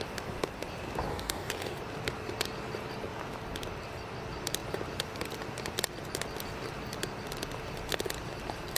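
Steady rushing background noise scattered with many short, sharp clicks and crackles, with a faint steady hum through the middle.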